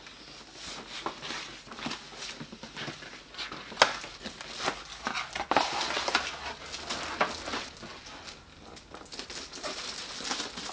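Cardboard box and plastic wrapping being handled: irregular rustling and crinkling as a shrink-wrapped figure box is pulled out of a shipping box, with scattered knocks, the sharpest about three and a half seconds in.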